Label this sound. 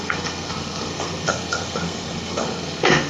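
computer mouse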